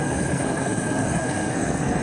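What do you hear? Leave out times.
Clayton and Lambert plumber's furnace burner running on vaporized Coleman fuel, a steady rushing noise from the pressurized flame.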